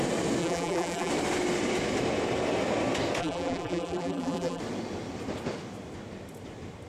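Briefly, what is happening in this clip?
Kobe Electric Railway electric train running past on single track.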